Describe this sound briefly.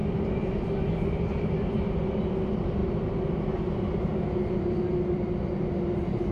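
Alstom Metropolis C830C metro train running through a tunnel, heard from inside the car.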